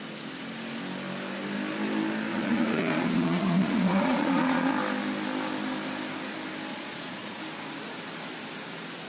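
A motor vehicle's engine passing by, growing louder to a peak about three and a half seconds in and then fading away, over a steady hiss.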